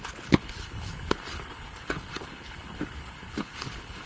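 Opinel No. 8 carbon-steel knife cutting food by hand: a handful of sharp taps at uneven intervals, the loudest about half a second and one and a half seconds in.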